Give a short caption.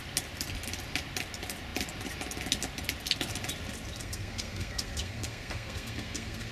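Falling snow pellets tapping close to the microphone: many irregular sharp ticks over a faint hiss.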